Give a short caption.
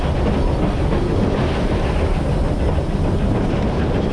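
Loud, steady running noise of the Polson 70 steam locomotive heard from inside its cab as it rolls along the track, wheels on rail and the engine's rumble and rattle.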